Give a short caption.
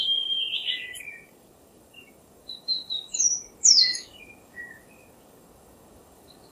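Small birds chirping and twittering in quick high calls and trills, broken by a couple of short pauses.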